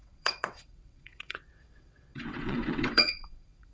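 A couple of sharp clicks, then a power screwdriver set to 5 inch-pounds runs a fastener down for about a second. The run ends with a short high tone as the torque is reached and a new peak of about 5 inch-pounds is captured.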